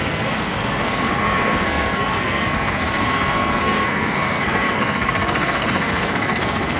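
V-22 Osprey tiltrotor running on the ground, rotors turning in helicopter mode: a steady loud rush from its twin turboshaft engines and rotors, with a constant high whine.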